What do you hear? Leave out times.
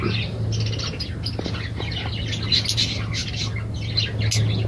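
Lovebirds chirping: short, sharp calls come at irregular intervals, with a few louder ones standing out, over a steady low hum.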